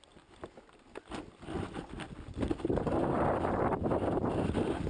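Wind buffeting the microphone of a camera moving fast along a forest trail. It starts low, builds about one and a half seconds in, and is loud and fluttering from near the three-second mark.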